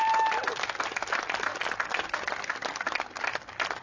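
Crowd of spectators applauding: a dense patter of hand claps that thins out and fades near the end.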